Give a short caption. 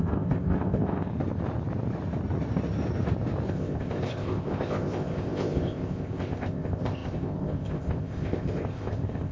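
White Pass & Yukon Route narrow-gauge train rolling along the track: a steady rumble with clattering clicks from the wheels over the rails.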